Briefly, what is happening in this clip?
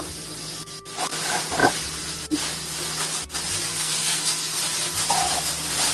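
Kitchen faucet running a steady stream of water into a bowl of water in a stainless steel sink.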